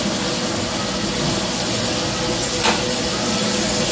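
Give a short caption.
Liver frying in oil in an aluminium pot: a steady sizzle, with a few sharp clicks of the spatula against the pot.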